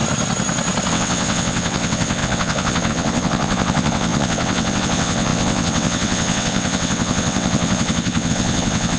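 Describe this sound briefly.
CH-47 Chinook's twin T55 turboshaft engines and tandem rotors running on the ground: a rapid, steady rotor chop under a constant high turbine whine.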